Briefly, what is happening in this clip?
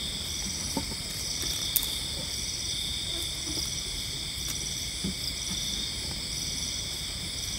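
A steady, faint chorus of night insects, crickets.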